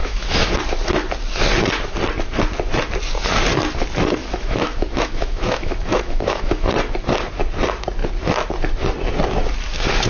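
Crunching of frozen shaved ice being bitten and chewed close to the microphone: an irregular run of crisp crunches and crackles, several a second.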